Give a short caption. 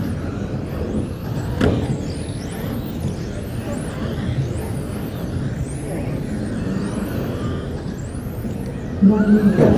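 Electric RC touring cars racing on an indoor carpet track: many high-pitched motor whines rising and falling as the cars accelerate and brake, over a steady hall rumble and voices in the background.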